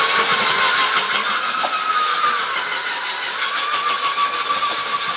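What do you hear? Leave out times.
Electric drill spinning a paddle mixer through acrylic paint and powdered grout in a plastic bucket, the motor whine wavering in pitch.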